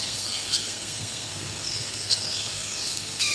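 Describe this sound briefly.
Birds calling: quick runs of short, sharp, downward-sliding chirps, with short pauses between the runs.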